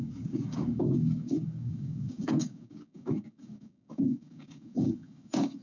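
A string of irregular knocks, taps and handling noises from a person moving and handling objects at a whiteboard, with sharper clicks a little before the middle and near the end.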